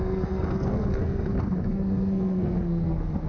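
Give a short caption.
Honda CBR929RR's 929 cc inline-four engine under load at track speed, its note climbing and falling again and again as the rider opens and closes the throttle through the corners, with a rush of wind underneath.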